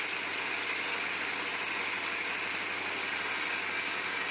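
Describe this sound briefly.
Wood-Mizer sawmill's band saw cutting through a log, driven by its Kubota diesel engine: a loud, steady run.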